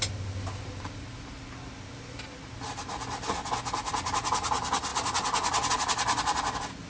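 Paintbrush scrubbed rapidly back and forth on canvas, a quick scratchy rhythm of about ten strokes a second that starts about two and a half seconds in and lasts about four seconds. A few faint taps come just before it.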